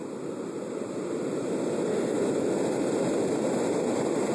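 Heavy storm surf: big waves breaking and washing up a sandy beach. The rush of water grows louder over the first two seconds or so, then holds steady.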